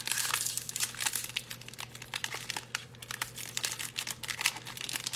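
Shiny foil wrapper of a football trading-card pack crinkling and crackling as gloved hands tear it open. The crackle is dense and irregular.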